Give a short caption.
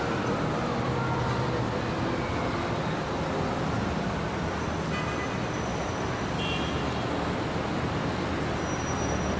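Steady city street traffic noise.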